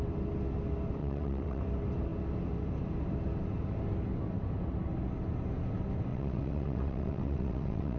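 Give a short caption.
Dump truck's diesel engine and tyres droning steadily inside the cab while cruising at highway speed, the engine pitch holding even.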